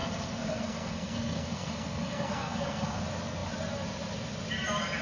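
Bumper cars running on the ride floor: a steady low rumble of the cars' electric drives and wheels. Riders' voices come back in near the end.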